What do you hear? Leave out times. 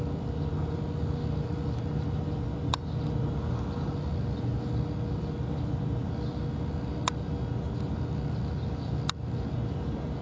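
Steady low mechanical hum, with three sharp clicks spread through it.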